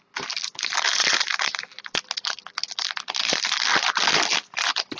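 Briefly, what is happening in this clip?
Trading-card pack wrappers being torn open and crinkled while a stack of cards is handled, in bursts of crackling with short pauses.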